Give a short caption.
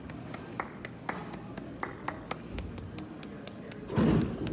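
A person clapping slowly by hand, a string of sharp single claps at uneven spacing.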